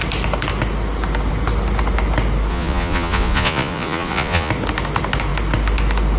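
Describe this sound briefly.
Continuous fast typing on a Tester68 mechanical keyboard fitted with lubed, retooled Cherry MX Black linear switches and XDA-profile keycaps: a dense, unbroken run of keystroke clacks. A steady low hum sits underneath.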